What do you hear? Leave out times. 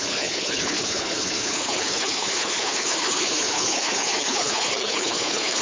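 Steady rush of muddy floodwater pouring through a channel in spate after heavy rain.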